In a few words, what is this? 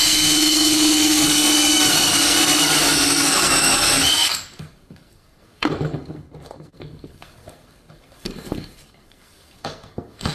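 cordless drill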